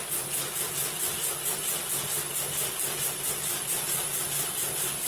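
Needle loom weaving Royal Air Force rank braid, running with a fast, even mechanical beat of about five strokes a second over a thin, steady high whine.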